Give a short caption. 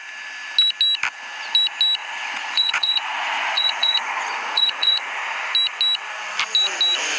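DJI Mavic Pro's critical low-battery alarm.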